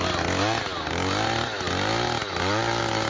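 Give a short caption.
Oshima 2PS earth auger's 54 cc two-stroke engine running hard as the auger bores into soil.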